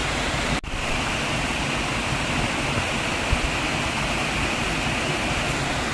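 Small woodland waterfall cascading down stepped rock slabs: a steady rush of falling water, with a momentary dropout about half a second in.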